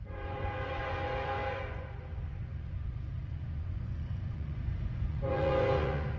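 Diesel freight locomotive air horn blowing for the approach: a long blast, a shorter one about four seconds later, and another starting near the end, over the low rumble of the oncoming train.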